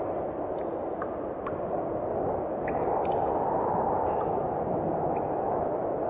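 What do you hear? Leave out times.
A recorded ambience fading in as an intro between songs: a steady rushing noise with scattered small drip-like clicks and pings.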